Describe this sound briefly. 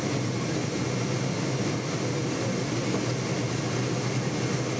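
Steady cabin noise inside a Boeing 747 in flight on approach, heard from a window seat by the wing: the even drone of its Rolls-Royce RB211 engines and airflow, with a deep hum and faint steady high whines above it.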